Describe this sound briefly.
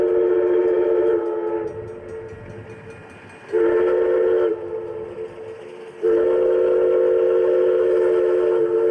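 Steady rushing rolling noise of the train crossing a trestle bridge.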